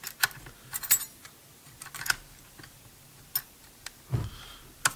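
Scattered small clicks and taps of a saw blade being slid into and seated in the blade clamp of a DeWalt compact reciprocating saw, with a soft low thump about four seconds in.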